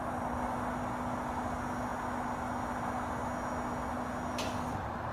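Hydraulic power unit of a Stertil Koni Omer Vega 24-tonne parallelogram lift running while raising a truck: a steady hum over a constant rushing noise. About four and a half seconds in, a short high hiss sounds and the hum stops.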